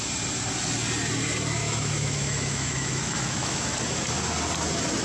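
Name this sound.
vehicle engine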